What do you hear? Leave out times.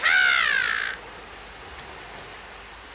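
Two short, high-pitched animal-like calls in quick succession: the first holds a level pitch.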